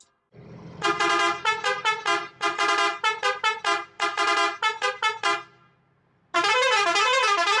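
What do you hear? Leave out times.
A truck's custom horns sounding in a series of loud blasts that change pitch from note to note, like a tune.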